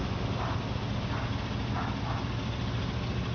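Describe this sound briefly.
Pickup truck engine idling, a steady low hum that does not change, with faint voices talking in the background.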